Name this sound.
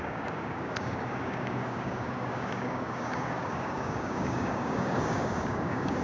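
background noise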